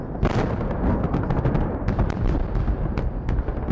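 Fireworks salute: shells bursting one after another in quick succession over a constant low rumble, with one especially loud bang about half a second in.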